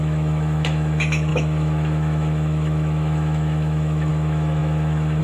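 Steady low electrical hum with evenly spaced overtones, unchanging throughout. About half a second in, a few light metallic clinks, a steel spoon against the aluminium pan.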